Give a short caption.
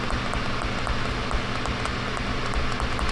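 Stylus pen clicking and tapping on a tablet screen while handwriting, a run of small irregular clicks, over a low steady electrical hum.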